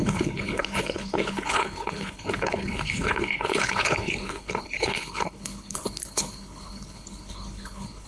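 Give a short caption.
Close-miked mouth sounds of licking, sucking and biting a gummy candy on a stick: irregular wet smacks and sticky clicks.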